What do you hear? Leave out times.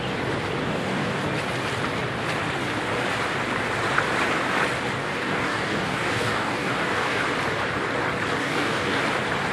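Sea water rushing and splashing past the bow of a moving boat, with a steady low motor hum and wind on the microphone.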